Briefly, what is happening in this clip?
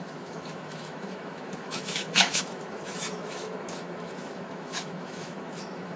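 Chef's knife cutting through an onion on a wooden cutting board.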